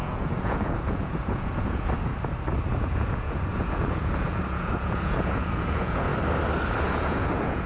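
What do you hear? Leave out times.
Wind buffeting the microphone of a camera riding along on a motor scooter, with the low running noise of the scooter and road underneath.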